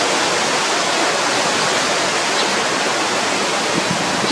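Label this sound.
ambient noise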